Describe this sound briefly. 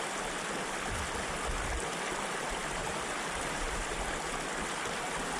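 Small snowmelt stream running steadily over rocks right beside the trail.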